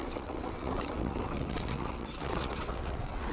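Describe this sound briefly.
Mountain bike riding over a dry dirt trail: tyres rolling on the dirt and the bike rattling, with scattered small ticks, and wind buffeting the microphone.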